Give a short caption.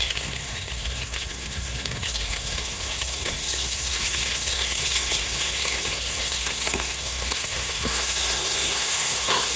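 Sliced aromatics frying in hot oil in an aluminium wok, a steady sizzle, with a metal spatula stirring and now and then clicking against the pan.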